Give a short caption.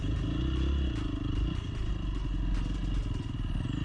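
Dirt bike engine running as it is ridden, its revs rising and falling.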